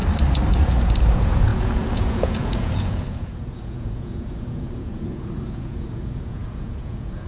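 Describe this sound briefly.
Water trickling and dripping over wet rocks at a small spring, with many separate drops splashing.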